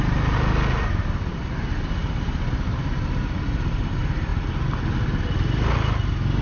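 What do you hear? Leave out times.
Motorcycle engine running steadily under the rider as the bike moves along at low speed, heard close to the microphone with road noise.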